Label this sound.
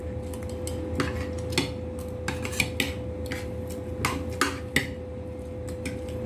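utensil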